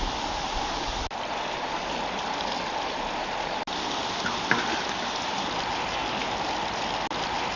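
Water at a rolling boil in a large metal wok, giving a steady bubbling hiss that drops out for a moment several times.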